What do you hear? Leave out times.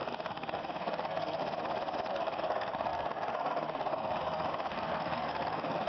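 U.S. Coast Guard Jayhawk helicopter running on the ground, its twin turbine engines and turning rotors making a loud, steady noise.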